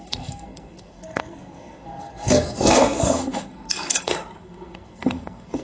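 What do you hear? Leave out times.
Handling noise as a phone is gripped and moved: irregular knocks and taps.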